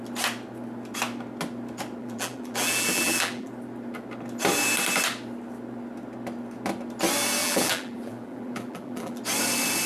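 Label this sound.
electric screwdriver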